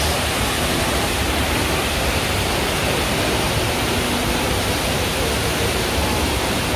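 Steady rush of the Rain Vortex, Jewel Changi's tall indoor waterfall, pouring down into its pool.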